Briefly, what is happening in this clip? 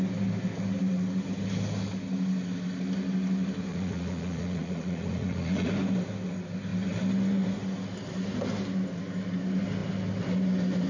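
1994 Jeep Grand Cherokee's engine running at low revs as it crawls over rocks, with a few short knocks along the way.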